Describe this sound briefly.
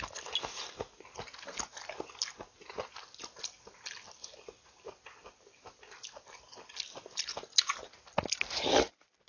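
Close-miked eating sounds: a man chewing and biting mouthfuls of spicy bibimbap, with dense, irregular wet smacks and crunches.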